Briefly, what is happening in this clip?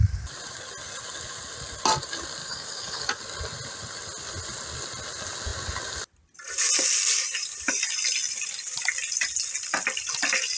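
A spoon knocking and scraping against a metal cooking pot as greens are stirred.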